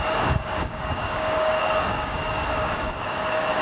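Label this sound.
jet engine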